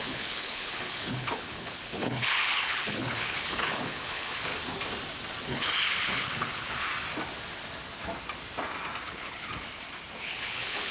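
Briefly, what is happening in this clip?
Alco Tipo 70 steam locomotive standing under steam, with steam hissing from around its cylinders. The hiss swells and eases in long surges, with scattered low knocks.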